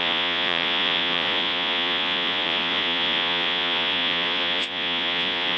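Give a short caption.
Steady rush of white water churning in the stopper below a river weir, with a few faint ticks scattered through it.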